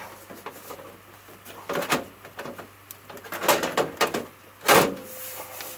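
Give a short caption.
Sheet-metal furnace access panel being handled and fitted back onto the unit: scraping and rattling with sharp metal knocks.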